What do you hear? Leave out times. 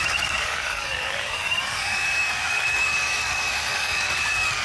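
Ryobi 18V One+ HP brushless mud mixer running steadily, its paddle churning a bucket of concrete mix. The motor gives a steady high whine whose pitch wavers slightly as it works through the mix.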